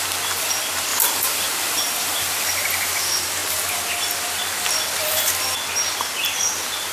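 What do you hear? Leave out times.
Sauce-basted chicken sizzling on a charcoal grill, with a few sharp crackles and pops. Birds chirp repeatedly in short high calls in the background.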